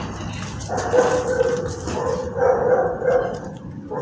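Dog barking and whining in a run of short cries, about one every half second.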